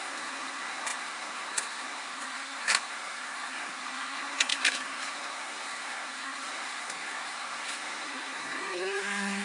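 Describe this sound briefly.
Steady mechanical hum with a few sharp metallic clicks and taps from hand tools working on the van's underside.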